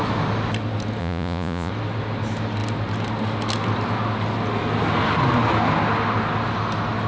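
Steady low hum and hiss of room background noise, with a few faint clicks and a slight swell about five seconds in.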